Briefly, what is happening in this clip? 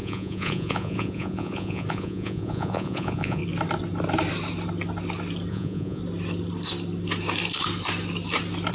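Close-up eating sounds: a crisp fried flatbread being bitten and crunched.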